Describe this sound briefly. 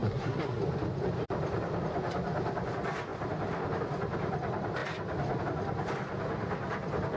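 Cab noise of the Swedish B3-class steam locomotive No.130 running with a train: a steady loud rumble and hiss, broken by sharp clicks and knocks at irregular intervals.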